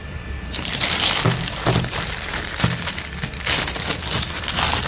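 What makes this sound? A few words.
plastic bag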